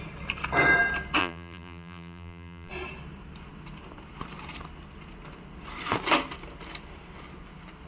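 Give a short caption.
A steady high-pitched insect trill, like crickets, over a low hum.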